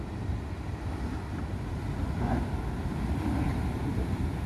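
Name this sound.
ocean waves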